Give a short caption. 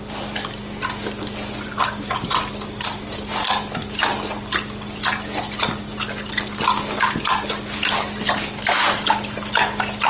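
Two pigs eating ice cream off a spoon, wet smacking and chomping in quick irregular clicks.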